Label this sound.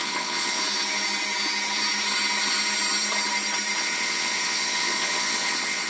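meat grinder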